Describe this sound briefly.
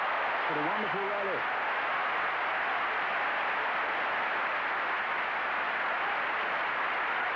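Tennis balls struck by rackets on a grass court.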